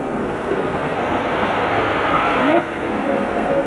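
Steady rushing noise of wind on the microphone over a distant crowd, between aerial firework shell bursts. It swells, then drops abruptly about three quarters of the way through.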